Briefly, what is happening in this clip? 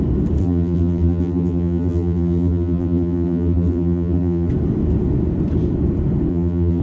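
Steady low rumble inside the cabin of a Boeing 737 MAX 8 in descent: airflow over the fuselage and the drone of its CFM LEAP-1B engines, heard from a seat by the wing.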